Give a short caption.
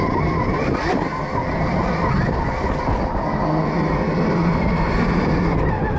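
Stark Varg electric dirt bike riding a rough, muddy trail: the electric motor whines, its pitch rising and falling with throttle and speed, over the rattle of the drivetrain, suspension and knobby tyres, with a few sharp knocks as the bike hits bumps.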